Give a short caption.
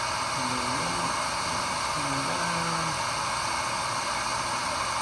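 Steady hiss of hot gas blowing from a BGA rework station's heating head while a reflow profile runs.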